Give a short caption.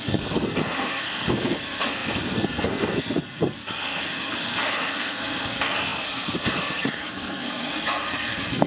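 NZR WAB-class steam locomotive running, a steady loud rushing noise with frequent irregular knocks.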